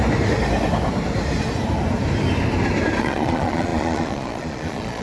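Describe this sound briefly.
Intermodal freight train's container well cars rolling past: a steady rumble and clatter of steel wheels on the rails.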